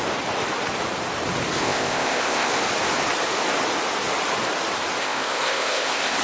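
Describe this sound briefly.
Steady rushing of wind and sea waves.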